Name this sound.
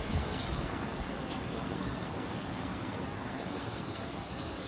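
insect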